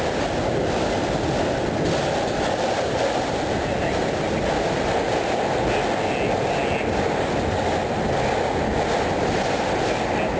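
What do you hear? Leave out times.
Freight train of enclosed autorack cars rolling steadily past: the continuous noise of steel wheels running on the rails.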